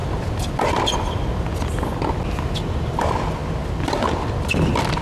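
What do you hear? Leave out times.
Tennis balls struck by racquets and bouncing on a hard court during rallies: a series of sharp, irregularly spaced knocks.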